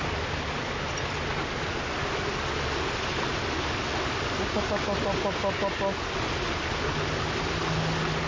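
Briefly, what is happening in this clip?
Steady rush of running water, an even hiss that holds at one level throughout.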